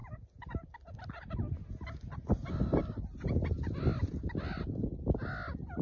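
Meerkats calling close to the microphone: a run of short chirping, squeaking calls, busiest about halfway through, over a low rumbling noise.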